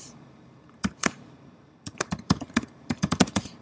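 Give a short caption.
Keystrokes on a computer keyboard typing a shell command: a few scattered taps, one of them sharp and louder.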